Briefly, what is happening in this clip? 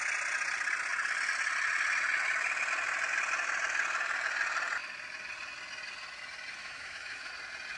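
Dapol N gauge Class 27 model locomotive's DCC sound decoder playing a Class 27 diesel engine sound file through its small onboard speaker, which leaves the sound thin with little bass.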